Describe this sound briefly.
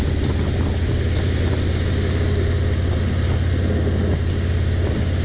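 Harley-Davidson Road King's V-twin engine running steadily at highway cruising speed, with a deep, even hum. Wind rushes over the microphone on top of it.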